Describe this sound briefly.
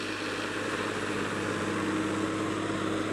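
Massey Ferguson 6480's six-cylinder diesel engine running steadily under load while pulling a subsoiler through dry ground.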